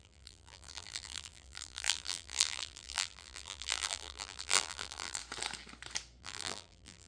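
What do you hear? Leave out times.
Foil wrapper of a Pokémon booster pack crinkling and tearing as it is pulled open by hand.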